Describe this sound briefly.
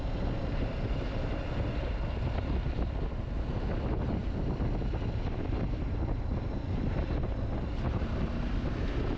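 BMW G 310 GS motorcycle under way, its single-cylinder engine running steadily beneath heavy wind noise on the microphone.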